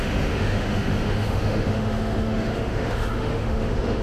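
A steady low engine rumble with a faint hum held underneath.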